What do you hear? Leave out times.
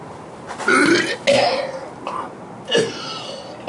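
A man gagging and retching, with coughs, as he brings up a mouthful of raw superhot chilli pepper that burns too much to swallow.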